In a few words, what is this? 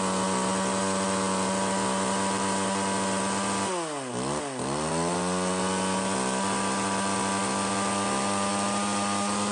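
chainsaw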